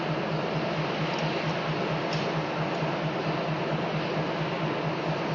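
Machinery running steadily: a loud, even mechanical noise with a low pulsing hum underneath and a few faint light clinks.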